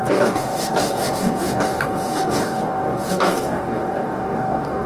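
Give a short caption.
Someone chewing a bite of a soft-baked cookie.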